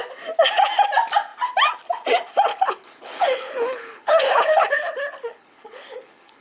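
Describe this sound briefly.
Girls laughing and giggling in quick, high-pitched runs.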